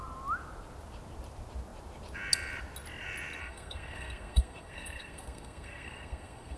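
A bird gives about five harsh calls in a row, starting about two and a half seconds in. Before that comes a short whistle that dips and then rises. Low rumble and an occasional thump run underneath.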